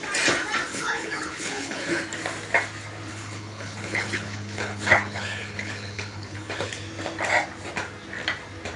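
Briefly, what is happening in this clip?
Metal weight plates on a plate-loaded dumbbell clinking and knocking at irregular intervals as it is curled, over a steady low hum.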